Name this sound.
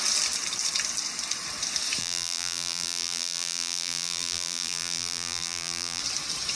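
water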